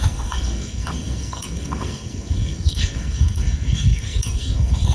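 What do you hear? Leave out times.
Scattered light clicks and taps of a small metal spoon against a miniature aluminium pot and ceramic plate as rice is scooped and served, over a low steady rumble. Birds chirp now and then in the background.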